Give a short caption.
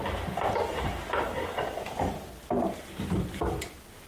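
Wooden knocks and clicks from handling a knife in a wooden bench vise: the tape-wrapped blade is set between the jaws and the vise jaw is worked by hand. The knocks come singly and irregularly.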